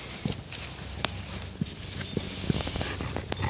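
A few faint, irregular soft thumps of footsteps on grass, over a quiet outdoor background.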